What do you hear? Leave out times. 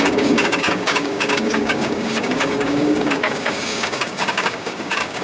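Hands kneading a soft yeast dough for steamed bao on a wooden tabletop: irregular soft clicks, taps and sticky crackles as the dough is pressed, folded and peeled from the wood.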